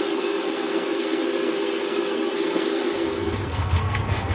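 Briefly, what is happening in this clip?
Kitchen knife slicing and scraping fish fillets on a wooden cutting board, with a few light taps of the blade, over a steady hum.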